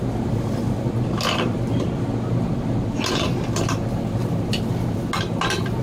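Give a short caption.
Pliers working the nut of a chrome bath mixer tap onto its brass wall connector: scattered sharp metal clicks and clinks as the jaws grip and turn, over a low steady hum.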